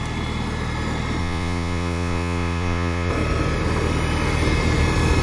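1960 International Harvester Cub Lo Boy's small four-cylinder flathead engine idling steadily, growing a little louder toward the end.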